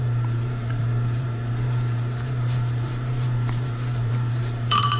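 Steady low hum of workshop room tone, with a few faint clicks from steel balls being pressed back into a gearbox bearing cage. Near the end comes a brief, loud, shrill squeak.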